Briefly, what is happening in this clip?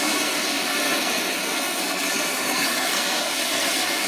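Gas blowtorch flame burning with a steady, loud rushing noise as it heats an aluminium joint for Lumiweld brazing.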